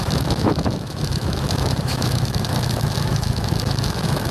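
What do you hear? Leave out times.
Motorcycle engine running steadily while riding, under a haze of wind and road noise on the microphone.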